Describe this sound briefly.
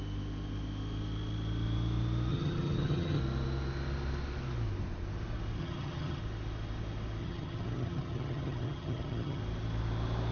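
Touring motorcycle's engine running at road speed with wind rush, heard from a camera on the bike.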